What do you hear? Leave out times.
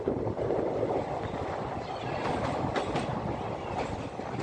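Train running along the rails, its wheels clattering over the track.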